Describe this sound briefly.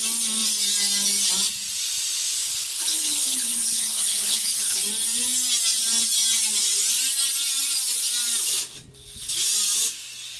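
Angle grinder cutting a window opening in the shed wall, its motor pitch wavering as the disc bites.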